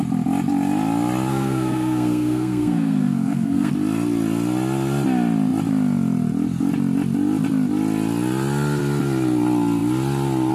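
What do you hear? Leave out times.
Small dirt bike engine revving up and down over and over as the rider picks through a rutted dirt trail.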